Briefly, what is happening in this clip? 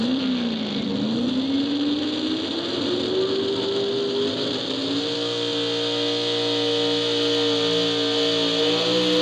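Pickup truck's engine at full throttle, pulling a weight-transfer sled.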